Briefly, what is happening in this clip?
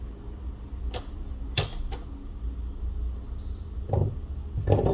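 Irregular light clicks and taps of small repair tools and parts being handled on a smartphone during a button flex cable replacement.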